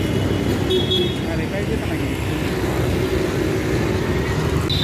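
Outdoor street traffic: a steady rumble of passing vehicle engines, with two short high-pitched horn toots, one about half a second in and one near the end.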